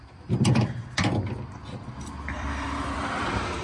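Distributor cap being pressed back onto the distributor of a Ford flathead V8: two sharp clicks about half a second apart as it seats. From about two seconds in, a steady low rumble with a hiss.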